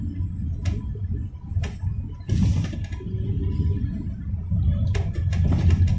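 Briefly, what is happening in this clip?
Cabin noise inside a GAZelle Next minibus under way: a steady low drone from its Evotech engine and the road.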